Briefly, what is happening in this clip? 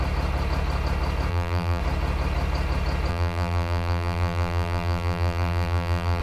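A heavy engine running steadily at a constant low drone.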